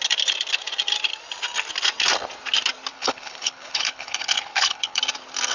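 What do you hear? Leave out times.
Tin snips cutting the rusty sheet steel of an old Craftsman metal toolbox: a run of irregular, sharp snips and clicks.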